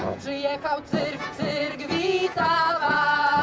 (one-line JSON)
{"title": "rynek Sienny, Białystok, Poland - Wschód Kultury - Inny Wymiar 2018", "date": "2018-08-30 16:27:00", "latitude": "53.13", "longitude": "23.15", "altitude": "147", "timezone": "GMT+1"}